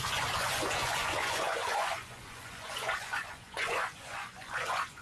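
Shallow water splashing as a plastic toy starfish is dipped and swished in it by hand. The splashing is steady for about two seconds, then drops to a few quieter, separate swishes.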